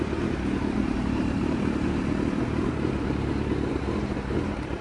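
Inline-four superbike engines idling and pulling away slowly at low revs, a steady engine sound with no revving.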